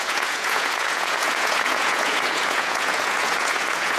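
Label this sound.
audience applause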